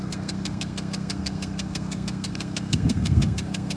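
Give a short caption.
Small 5 hp petrol engine driving a water pump, running steadily at a constant speed, with a few short low thumps.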